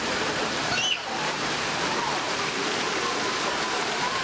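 Steady splashing hiss of a pool fountain's water jets pouring into the pool, with children's voices faint in the background and a brief high cry about a second in.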